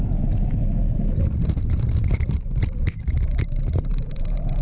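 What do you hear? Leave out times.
Mountain bike ridden over rough ground: a steady low rumble of wind and motion on the action camera's microphone, with many sharp clattering knocks from the bike.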